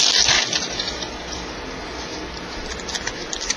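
Crinkling of a trading-card pack wrapper being handled in the first second, then quiet with a few faint light ticks near the end.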